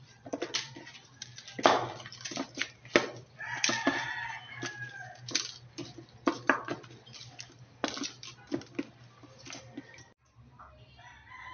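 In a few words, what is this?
rooster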